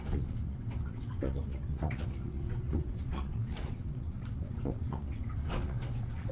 Inside a yacht at northcote point